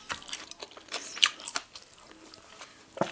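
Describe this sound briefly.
Close-miked eating of young radish kimchi bibimbap: chewing with irregular crisp crunches.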